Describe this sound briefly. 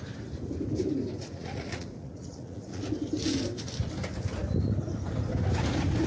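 Domestic pigeons cooing together in a steady low warbling murmur.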